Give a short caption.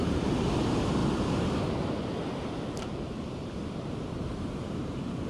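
Ocean surf breaking and washing up a sandy beach, a steady rush of water that swells louder as bigger waves come in.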